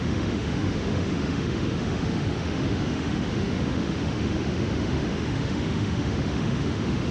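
Steady rush of a shallow, rocky stream running over stones, heaviest in the low end.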